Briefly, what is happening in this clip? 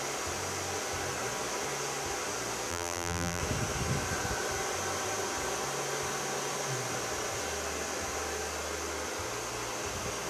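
Handheld hair dryer running steadily, blowing on long wet hair to dry it, with a low fluttering hum that shifts as the dryer moves.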